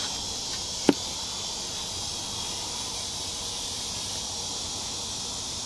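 Steady high-pitched drone of insects outdoors, with one sharp click about a second in.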